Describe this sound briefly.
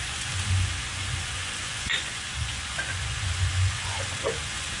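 Grated raw mango sizzling in ghee in a pan, a steady frying hiss.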